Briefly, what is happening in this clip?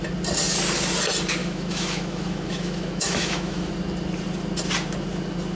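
Hands rubbing and crumbling a wheat-flour mixture in an aluminium pot: soft rustling and a couple of short scraping bursts, with scattered sharp clicks and knocks against the metal pot.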